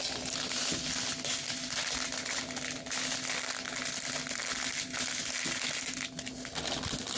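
Small plastic packets of diamond-painting drills crinkling and rustling irregularly as they are handled.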